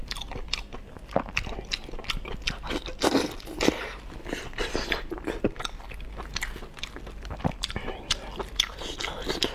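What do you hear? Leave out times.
Close-miked mouth sounds of someone eating soft braised meat.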